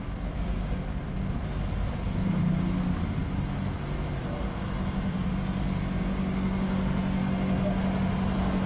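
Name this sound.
motor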